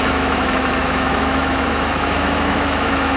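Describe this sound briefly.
Diesel engine of a Hyundai Robex 1300W wheeled excavator running steadily while it loads sand into a dump truck, its pitch stepping slightly up and down as the boom and bucket work.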